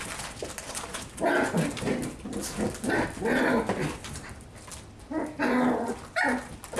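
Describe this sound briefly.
Puppies barking and yipping while play-fighting, in high-pitched yaps.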